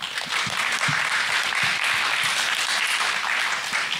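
Audience applauding: many separate hand claps that start at once and die away near the end.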